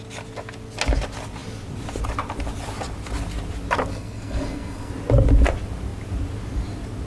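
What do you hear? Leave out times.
Handling noise at a lectern microphone: scattered clicks and knocks.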